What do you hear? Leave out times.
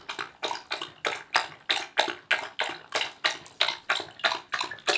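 Corgi lapping up a thin liquid from a bowl held in a hand.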